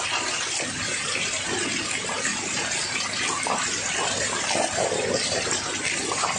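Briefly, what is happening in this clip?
A crowded mass of lele catfish thrashing and churning at the water surface: a steady splashing and sloshing hiss with many small sharp splashes.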